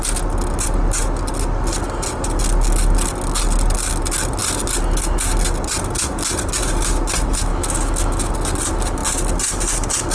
Sound effects > Objects / House appliances
TOYMisc-Blue Snowball Microphone, MCU Slinky, Movements Nicholas Judy TDC
Blue-brand, movement, slinky